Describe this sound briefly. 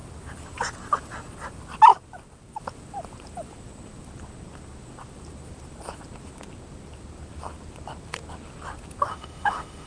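Cavalier King Charles spaniel whining in short, high squeaks, in three bursts.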